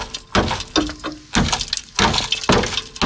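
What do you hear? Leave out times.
Ball-peen hammer striking the rust-rotted steel frame of a Hummer H3 again and again, knocking off rotten metal to find how much of the frame is left.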